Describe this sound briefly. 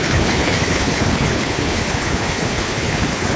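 Small waves washing over shallow water at the shoreline, a steady rushing hiss.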